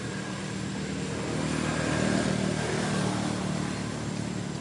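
A motor vehicle's engine running steadily as it passes, growing louder about halfway through and then fading.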